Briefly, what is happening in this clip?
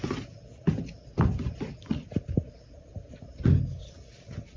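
Scattered soft thumps, clicks and rustling as a pair of rubber flip-flops is lifted out of a cardboard shoebox and set down on a bed.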